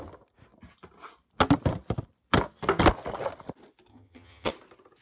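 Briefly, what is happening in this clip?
Empty plastic water bottles being handled and dropped into a plastic trash bag: short bursts of clattering and crackling plastic with pauses between them.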